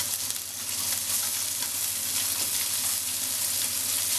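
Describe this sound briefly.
Sliced wiener sausages sizzling in hot oil in a nonstick frying pan.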